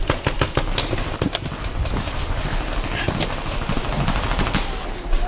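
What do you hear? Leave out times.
Paintball markers firing in scattered single pops.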